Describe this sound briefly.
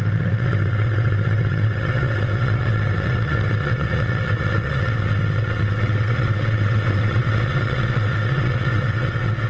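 Triumph Thunderbird Storm's parallel-twin engine running steadily while the motorcycle cruises along a road, heard from a bike-mounted camera.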